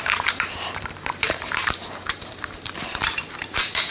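Scattered plastic clicks and snaps as the ignition coil connectors and wiring harness are unclipped and the pencil coils pulled off the valve cover, with two sharper snaps near the end.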